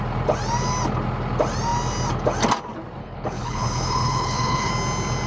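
Electric hydraulic pump motor on a Boss Power-V XT snow plow whining in short runs as the down button is pressed, lowering the plow head: two brief runs, a clunk near the middle, then one longer run of about three seconds. A truck engine idles underneath.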